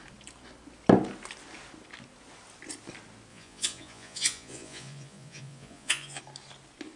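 Close-up chewing and biting of small red berries, with a scatter of short crunches and wet mouth clicks; the loudest comes about a second in.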